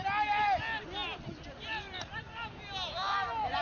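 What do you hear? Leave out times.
Several voices shouting and calling over one another, rugby spectators and players yelling during open play.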